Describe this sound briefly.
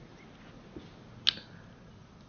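Plastic zip ties being handled, giving four short sharp clicks.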